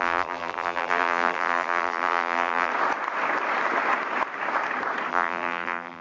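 Audience applauding: a dense, steady clapping that dies away near the end.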